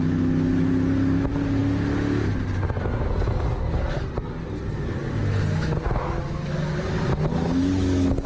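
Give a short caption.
Race car's engine heard from inside the cabin, accelerating and lifting off in turn, its pitch climbing, dropping back and climbing again several times, with a few sharp knocks and rattles from the car.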